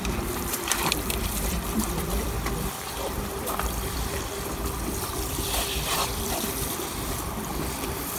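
Water pouring from a watering can's rose onto soil and plants, under a steady low rumble of wind on the microphone.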